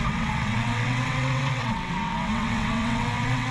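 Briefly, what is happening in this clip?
Race car engine at high revs heard onboard during a hill-climb run. Its pitch climbs steadily and drops abruptly several times, over a constant rush of wind and road noise.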